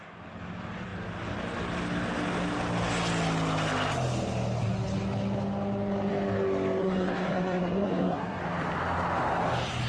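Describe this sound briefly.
Plymouth muscle car's V8 engine running at low revs, its pitch rising and falling now and then.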